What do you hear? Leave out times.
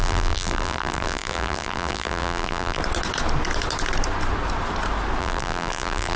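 A cat chewing and crunching dry treats.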